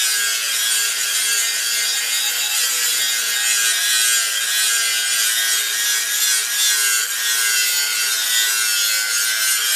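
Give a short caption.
Angle grinder with a sanding disc grinding the cutting edge of a steel axe head to bright metal.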